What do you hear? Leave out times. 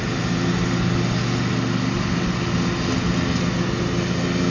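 Riding lawn mower's engine running steadily as it mows, its pitch shifting slightly a few times.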